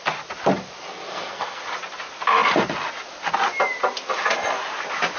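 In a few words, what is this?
wooden board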